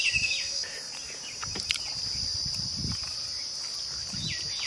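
Steady high-pitched drone of insects, with runs of short, quick chirps at the start and again near the end, and a few soft low thuds.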